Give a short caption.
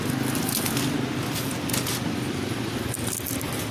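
Scattered small clicks and crackles of a young long-tailed macaque picking at a split coconut's husk and eating, a few sharper ticks standing out, over a steady low background hum.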